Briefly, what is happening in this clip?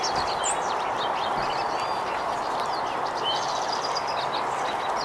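Small songbirds, sparrows among them, giving many short, high chirps and call notes scattered throughout, over a steady background hiss.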